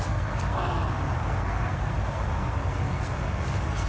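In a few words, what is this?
ambience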